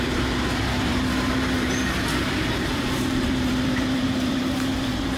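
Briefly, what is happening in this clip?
Distant motor vehicle running: a steady low hum over outdoor background noise, with a few faint ticks.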